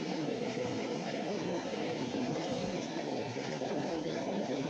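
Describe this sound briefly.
Water boiling steadily in a pan with an egg poaching in it.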